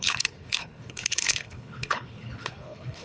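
Foil blind-bag toy package crinkling as it is picked up and handled: a loud rustle at the start, then several shorter crackles.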